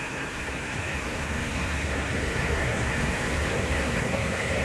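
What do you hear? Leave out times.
Metro-North M8 electric multiple unit running past on wet track: a steady rushing noise that grows louder.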